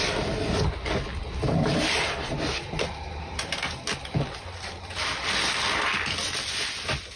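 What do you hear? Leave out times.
Soft wet squishing and crackling of sponges being squeezed and rubbed through a thick foamy paste, with occasional dull knocks.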